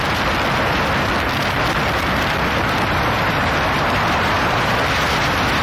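Thames Clipper catamaran ferry under way: a steady, even rush of engine and water noise.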